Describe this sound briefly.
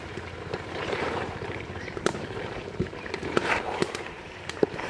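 Wooden spatula scraping and knocking against an aluminium cooking pot while chicken and ash gourd pieces are stirred, in uneven strokes, with sharp crackles and pops scattered throughout.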